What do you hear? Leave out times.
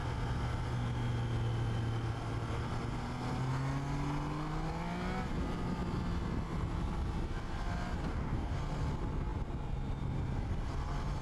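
Triumph Trident 660's inline three-cylinder engine running under way.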